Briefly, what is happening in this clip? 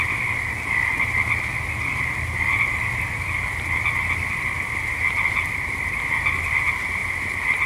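A dense chorus of many frogs croaking at once, a steady unbroken mass of calls with no pauses.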